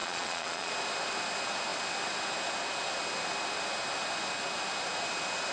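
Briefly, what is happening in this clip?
Steady machine noise from the test laboratory: an even rushing sound with a few thin, steady high-pitched whining tones. There are no pops or cracks.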